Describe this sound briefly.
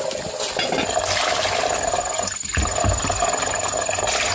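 Water sloshing, with scattered light knocks and clicks.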